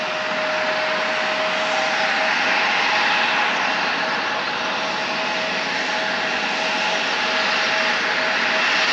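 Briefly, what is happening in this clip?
Embraer E-Jet's twin GE CF34 turbofans running at idle.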